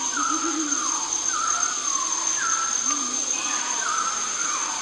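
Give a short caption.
New Guinea rainforest animal chorus.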